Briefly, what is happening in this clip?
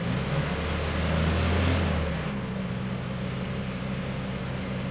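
Propeller-plane piston engine running steadily at low power.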